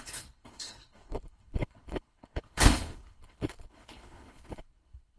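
A person scrambling over and knocking against a home exercise machine: clattering and scuffling, then one loud thump about two and a half seconds in, then more shuffling.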